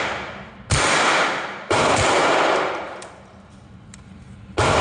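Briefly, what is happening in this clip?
GSG-16 .22 LR semi-automatic rifle fired one shot at a time on an indoor range.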